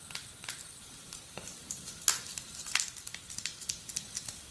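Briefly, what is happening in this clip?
Hard plastic bumper case being pressed and fitted onto a smartphone's edges.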